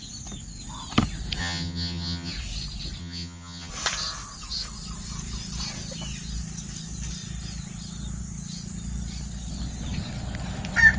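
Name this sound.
rooster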